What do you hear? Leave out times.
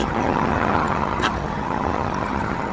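Soft, scattered rustles and clicks as fried popcorn shrimp are picked out of a cardboard food box and eaten.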